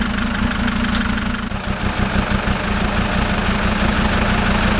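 Land Rover Defender engine idling steadily, a low even drone.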